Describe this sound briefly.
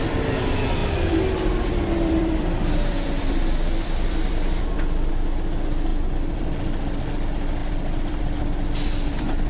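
Scania N94UA articulated bus heard from inside the saloon: the engine and driveline note falls as the bus slows, with hisses of compressed air from the brakes.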